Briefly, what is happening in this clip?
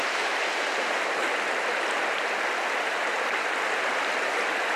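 Water rushing over rocks in a shallow rocky river riffle, a steady hiss of white water.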